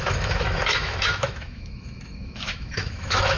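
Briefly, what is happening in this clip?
Metal knocks and clanks of tools and parts as a pickup's rear axle is unbolted and lowered out onto a floor jack.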